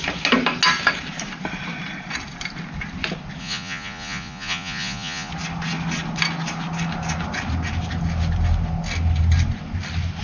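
Light clicks and clinks of metal tools and parts being handled, the sharpest knock about half a second in, then fainter scattered ticks. A faint low steady hum builds in the second half.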